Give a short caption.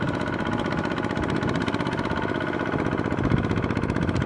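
Single-cylinder diesel engine of a Kubota two-wheel walking tractor running steadily under load, its steel cage wheels churning and splashing through flooded mud.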